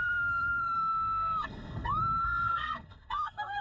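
A woman riding a Slingshot reverse-bungee thrill ride screaming: two long, high, steady screams, then a run of short broken cries near the end.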